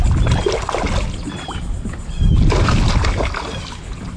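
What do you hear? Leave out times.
A small hooked snook thrashing and splashing at the water's surface beside a small boat, with uneven splashes, over gusty wind rumble on the microphone.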